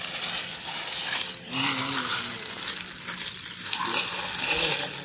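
Lumps of charcoal shifting, clinking and crunching as hands rake and spread them into a level bed in a sand pit.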